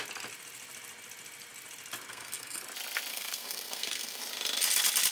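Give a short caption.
Power hammer pounding a red-hot steel bar through a hand-held top tool in rapid repeated blows.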